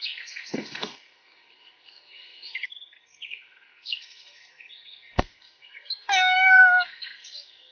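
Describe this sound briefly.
Small songbirds chirping and twittering.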